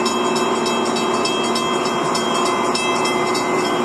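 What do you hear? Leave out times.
LEGO train running along plastic LEGO track: a steady electric-motor whine.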